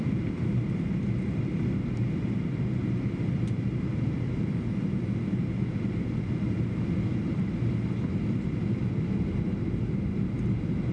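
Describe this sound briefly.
Cabin noise inside a Boeing 737-800 on its descent: a steady low drone of the CFM56 engines and the airflow, with a faint steady high whine above it.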